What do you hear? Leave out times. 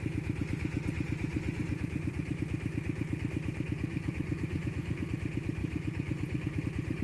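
A small engine running steadily at a constant speed, with an even, rapid beat.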